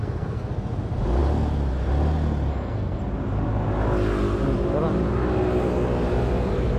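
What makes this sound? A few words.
motorcycle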